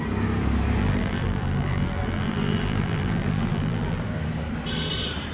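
A motor vehicle's engine running with a steady low hum, swelling about half a second in and easing off toward the end.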